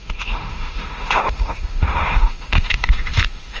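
Choppy water slapping against the side of an inflatable boat, with a short wash of splashing and several sharp knocks against the hull, over a low rumble.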